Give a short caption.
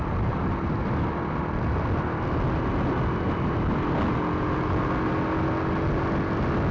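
Wind rushing over the microphone of a camera on a moving motorcycle, with the motorcycle's engine running underneath.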